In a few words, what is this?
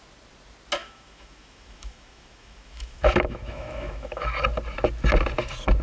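mini bike engine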